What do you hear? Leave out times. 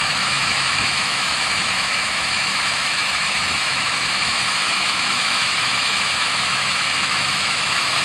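Pond fountains spraying, a steady rush of water falling back onto the pond surface.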